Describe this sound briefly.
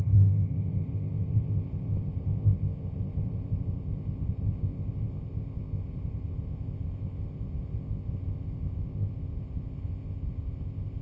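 The T-27 Tucano's PT6A turboprop engine and propeller run as a steady low drone with a rapid flutter during the ground roll and taxi.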